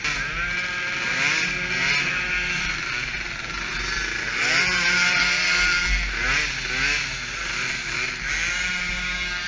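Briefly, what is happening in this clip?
DRR 50 youth quad's small engine buzzing and revving up and down through the turns of a dirt track, with other 50 cc quads' engines rising and falling alongside it.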